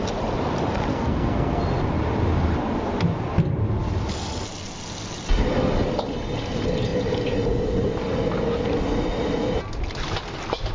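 Water splashing and running: a moray eel thrashing in a seafood tank's water, then a stream of water running onto the eel in a plastic basket, then water poured from a pot over it, with a few sharp knocks.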